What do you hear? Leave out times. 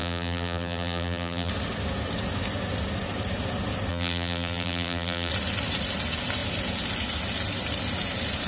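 Floured beef osso buco slices searing in hot oil in a cast iron skillet: a steady sizzle with light crackling over a low hum.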